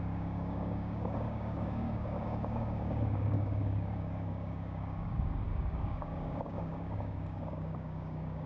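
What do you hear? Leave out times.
Adventure motorcycle engines on a dirt track.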